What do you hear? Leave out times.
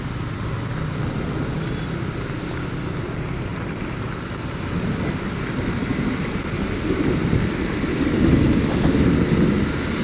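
Rain hissing and wet-road noise from a motorcycle ride in a downpour, with the engine running steadily underneath.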